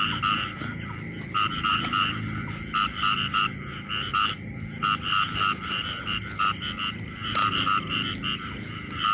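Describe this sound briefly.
Frogs calling.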